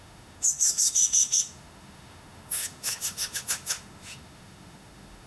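Fledgling blue tits calling in two quick runs of high, sharp chirps, each run about a second long with some eight notes, the first run loudest, then a single faint chirp.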